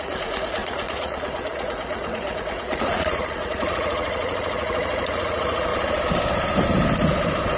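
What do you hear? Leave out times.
Motorcycle engine running while riding, with wind rumbling on the microphone.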